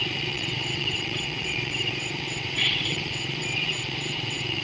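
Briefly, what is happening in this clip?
Dusk chorus of many small calling animals at a waterhole: a steady high chirring made of countless short chirps.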